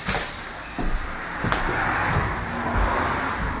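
A car passing on a road outside, its tyre and engine noise swelling through the middle and easing near the end. A couple of sharp knocks come in the first second.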